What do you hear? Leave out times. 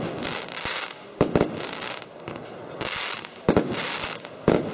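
Rubro Secret Salute 54-shot salute cake firing.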